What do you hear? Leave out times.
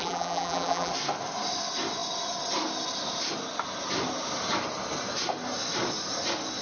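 Rebuilt Bulleid Battle of Britain class Pacific steam locomotive 34059 moving slowly past, its steam hissing steadily.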